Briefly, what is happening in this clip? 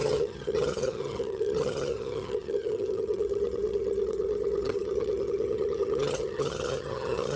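Suzuki 25 hp four-stroke V-twin single-carb tiller outboard running steadily in neutral, with a few brief sharp knocks.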